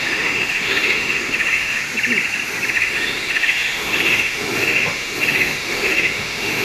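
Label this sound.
insects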